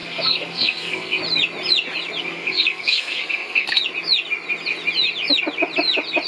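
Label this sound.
chicks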